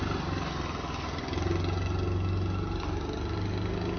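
Hero Destini 125 scooter's small single-cylinder engine running as the scooter pulls away and rides off, its note swelling for a while about one and a half seconds in.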